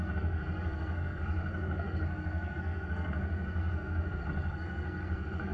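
A fishing boat's engines running steadily under way: a low, even drone, with the rush of the churning wake behind.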